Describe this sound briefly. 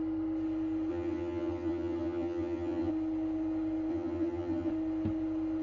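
Simulated CNC lathe spindle running in the lathe simulator software: a steady, constant machine hum built on one strong unchanging tone.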